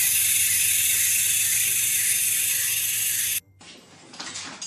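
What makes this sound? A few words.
toy motor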